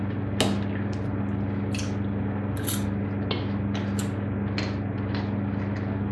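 Metal knife and fork clinking and scraping against a ceramic plate while fried breakfast food is cut and eaten: a sharp clink about half a second in, then scattered lighter clicks. A steady low electrical hum sits underneath.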